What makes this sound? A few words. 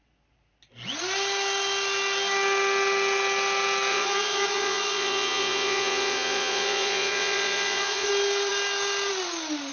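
router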